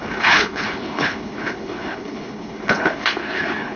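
Plastic spoon pressed into crisp broiled garlic toast to make a pocket: a few faint crunching scrapes, with one sharper click a little after three seconds in.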